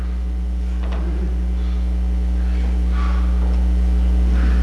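Steady electrical mains hum through the sound system, slowly growing louder, with a few faint, brief, indistinct sounds over it.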